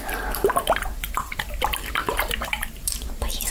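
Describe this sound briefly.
Pair of glass face-massage globes handled close to the microphone: a dense run of small sharp clicks and wet ticks.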